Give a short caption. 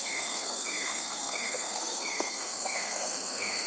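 Night insect chorus.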